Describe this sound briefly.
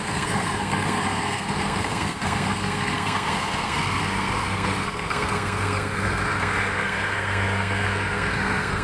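Kubota combine harvester's diesel engine running steadily as the machine cuts rice.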